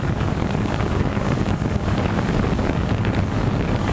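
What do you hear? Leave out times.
Engine running steadily at a constant pitch, with wind buffeting the microphone.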